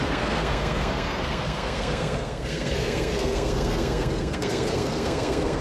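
Fire burning on an overturned car just after an explosion: a steady rushing hiss of flames.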